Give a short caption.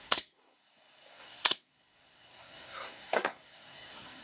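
Nail gun firing nails into MDF cabinet panels.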